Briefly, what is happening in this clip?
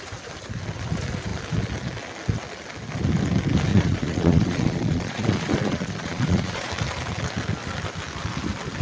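Heavy monsoon rain falling on a flooded road, a steady hiss.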